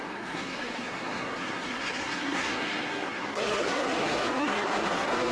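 A Class 37 diesel locomotive running slowly in towards the platform under the station roof. About three and a half seconds in, a sudden cut brings in a louder steady noise from a Class 47 diesel locomotive standing at the platform with its engine running.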